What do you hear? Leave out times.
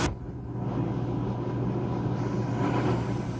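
Pot of pasta water at a rolling boil: a steady rushing hiss over a low hum.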